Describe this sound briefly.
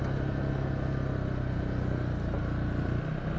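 ATV engine running while riding at a steady pace.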